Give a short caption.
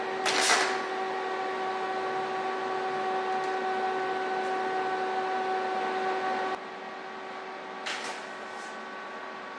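TIG welding on steel tube joints: a steady electrical hum with a few constant tones over a hiss from the welder and arc.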